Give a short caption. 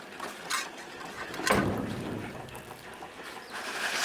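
Dog eating from metal bowls on the ground.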